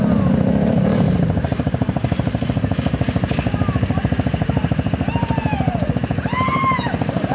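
ATV engine running with a fast, even pulsing beat, louder for the first second and a half and then settling. High-pitched shouting voices come in over it in the last few seconds.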